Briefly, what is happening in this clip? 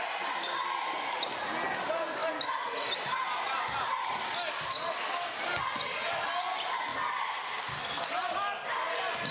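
Crowd chatter echoing in a school gym, with a basketball bouncing on the hardwood court in short knocks throughout.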